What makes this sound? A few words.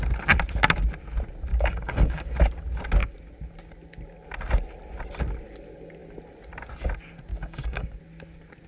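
chum pot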